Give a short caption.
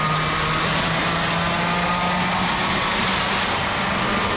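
Yamaha KT100 two-stroke kart engine running at high revs.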